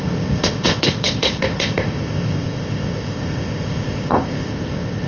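A ladle clinking against cookware: a quick run of about eight light taps in a little over a second, then one more tap about three and a half seconds in.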